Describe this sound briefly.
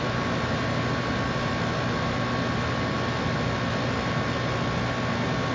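Shinco 12,000 BTU portable air conditioner running with its compressor on: a steady low hum under the rush of its fan.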